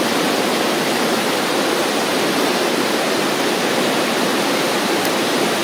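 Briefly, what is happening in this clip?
Fast-flowing river, high and quick with snowmelt, rushing steadily.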